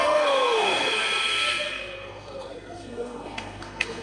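Gym scoreboard buzzer sounding one steady tone that cuts off about two seconds in, with a person's shout rising and falling over its first second.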